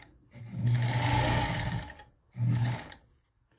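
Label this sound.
sewing machine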